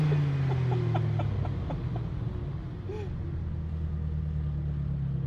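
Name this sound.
car engine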